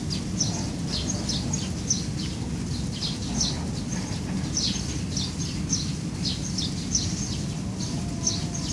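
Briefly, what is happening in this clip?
Small birds chirping continuously.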